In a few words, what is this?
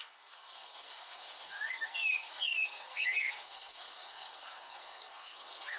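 birds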